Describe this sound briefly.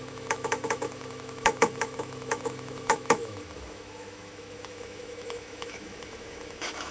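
Permanent-magnet motor under field-oriented control humming steadily.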